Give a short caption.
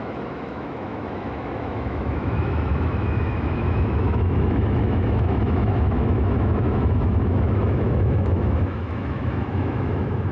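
Twin-engine jet airliner's engines at takeoff thrust as it climbs away, their whine falling in pitch.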